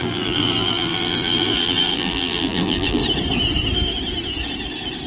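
Electric ride-on toy ATV's drive motor and gearbox whining, with several high tones wavering in pitch over a rough rumble of its wheels rolling. The sound cuts off suddenly near the end.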